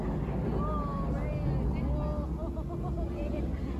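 Busy themed-restaurant ambience: indistinct voices over a steady low rumble.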